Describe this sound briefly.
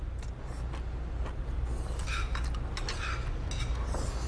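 Scattered clinks of cutlery and dishes at a dining table over a steady low rumble, with a few brief hissing sounds.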